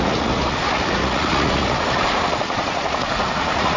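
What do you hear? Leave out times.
Boeing CH-47 Chinook tandem-rotor helicopter flying low past, its two rotors and turbine engines running loud and steady, swelling and easing slightly as it moves.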